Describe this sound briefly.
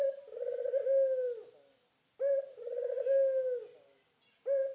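Male collared dove (puter lokal) cooing.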